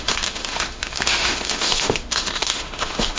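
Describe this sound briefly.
Packaging crinkling and rustling as a handkerchief packet is handled and opened, an irregular run of crackles.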